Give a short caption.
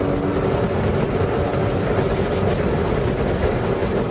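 Porsche engine under throttle, heard from inside the cabin, its pitch climbing slowly as it pulls through a gear, over steady road and wind noise.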